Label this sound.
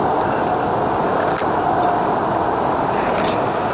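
fishing reel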